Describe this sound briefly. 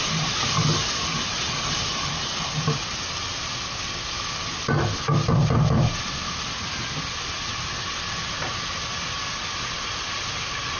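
Sliced onions and ginger-garlic paste sizzling in oil in an aluminium pot, stirred with a wooden spoon.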